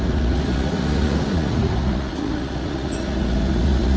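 Alexander Dennis Enviro200 single-deck bus heard from inside the saloon while driving: a steady low engine drone with road rumble, its pitch shifting slightly and swelling a little near the end. The uploader says this Euro 6 bus has a burst turbo.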